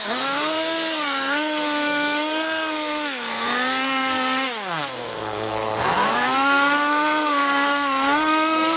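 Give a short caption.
Stihl chainsaw running at high revs and cutting into a block of wood.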